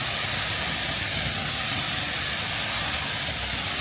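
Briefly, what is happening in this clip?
Fireworks fountains spraying sparks upward, a loud, steady rushing hiss with no separate bangs.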